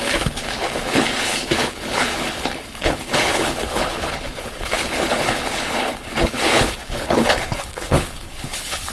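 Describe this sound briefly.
Soapy car wash sponges squeezed and rinsed in water.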